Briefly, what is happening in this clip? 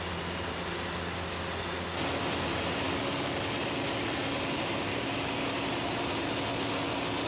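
Steady drone of a light aircraft's piston engine and propeller in cruising flight, with air rushing past. For most of it the drone is heard from inside the cockpit.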